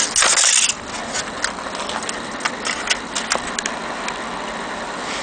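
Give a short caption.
Handling clatter and metallic clinks from an antique Kienzle Vienna wall clock movement being lifted and turned over. The sounds are irregular.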